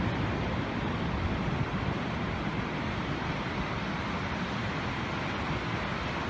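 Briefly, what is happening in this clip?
Ocean surf washing onto a sandy beach.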